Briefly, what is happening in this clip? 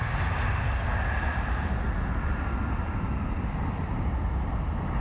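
Airbus A320 jet airliner climbing out after takeoff.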